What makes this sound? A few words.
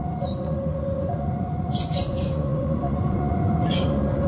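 crossing alarm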